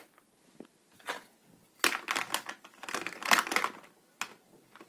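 Plastic makeup palettes and cases clacking against each other and the plastic drawer as a hand rummages through them. There are a few single clicks at first, then a busy clatter from about two to four seconds in.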